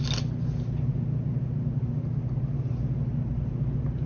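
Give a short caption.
Steady low room hum.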